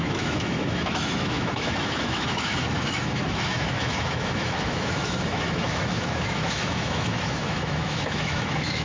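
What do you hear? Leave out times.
Passenger train rolling slowly into a station, heard from an open carriage door: wheels clattering over rail joints and points with a steady rumble.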